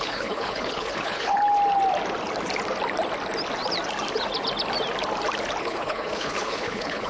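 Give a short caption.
Small waterfall running steadily over rock ledges into a pool, with faint bird chirps.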